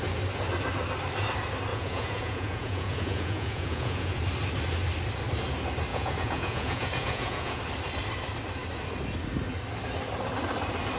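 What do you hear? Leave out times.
Union Pacific freight train rolling past, a steady, continuous rumble of wheels on rail.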